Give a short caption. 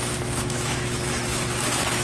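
Large clear plastic mattress bag rustling and crinkling as it is pulled down over an upright mattress, swelling and easing several times, over a steady low hum.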